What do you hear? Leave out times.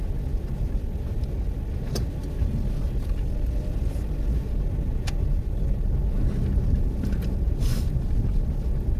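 Haval Jolion driving, heard from inside the cabin: a steady low rumble of engine and road noise.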